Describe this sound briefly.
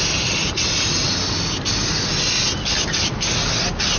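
Aerosol spray paint can spraying black paint.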